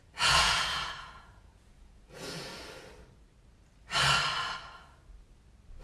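A woman breathing deeply as a relaxation exercise: two long, loud sighs out, each with a quieter in-breath after it.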